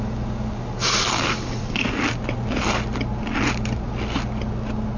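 Crunchy snack being bitten and chewed: a loud crunch about a second in, then a run of short crunching bites, over a steady low hum.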